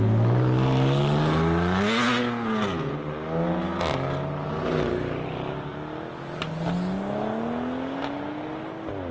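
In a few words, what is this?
car engine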